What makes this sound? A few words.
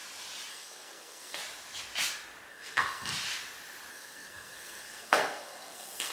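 floor cleaning tool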